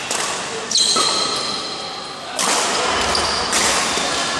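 Badminton rally: rackets striking the shuttlecock, about five sharp hits ringing in a large hall, with short high squeaks of sports shoes on the court floor.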